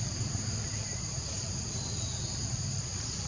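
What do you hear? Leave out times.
Steady high-pitched drone of insects, crickets or cicadas, in two unbroken bands, over a low steady rumble, with a couple of brief chirps.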